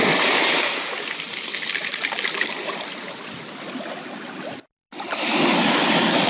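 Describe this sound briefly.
Small ocean waves breaking and washing up a sandy beach.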